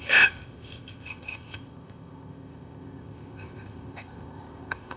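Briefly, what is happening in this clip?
Slices of French toast sizzling in butter in a frying pan, with a couple of sharp clinks of a utensil against the pan.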